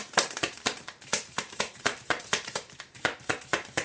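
A tarot deck shuffled in the hands: a quick, irregular run of light card flicks and slaps, several a second.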